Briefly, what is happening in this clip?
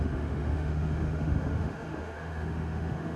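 Yamaha Grizzly 450 ATV's single-cylinder four-stroke engine running while riding, its note easing off and picking up again several times as the throttle and speed change.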